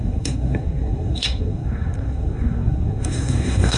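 Hands working paper planner stickers: a few light clicks and taps as a sticker is pressed down, one sharp click about one and a half seconds in, then paper rustling near the end as the sticker sheet is handled.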